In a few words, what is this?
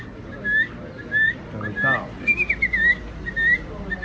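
whistling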